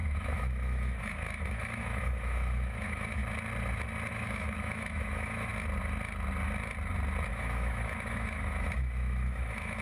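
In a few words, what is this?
kart engine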